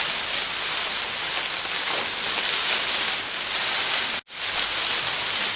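A steady, even hiss, with a brief dropout about four seconds in; it cuts off sharply to silence near the end.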